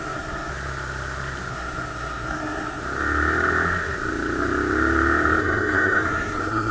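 Bashan 250 quad's 250 cc engine running while riding, revving up about three seconds in, climbing a little in pitch and getting louder, then easing off near the end.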